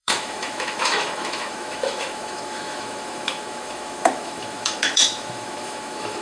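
Light taps and clinks of painting tools being handled, with a cluster of sharper clinks about five seconds in, over a faint steady hum.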